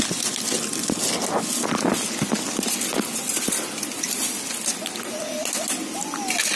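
Thin wire being twisted by hand around crossed bamboo slats to bind them, with pliers near the end: a run of small irregular clicks, taps and scrapes.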